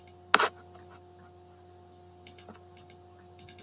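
Steady low electrical hum with a faint constant tone, broken by one loud sharp click about half a second in and a few faint ticks later on.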